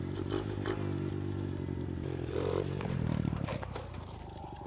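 Small single-cylinder dirt bike engine running, then a scrape and clatter about three and a half seconds in as the bike goes down on the asphalt. The engine keeps idling, more quietly, after it falls.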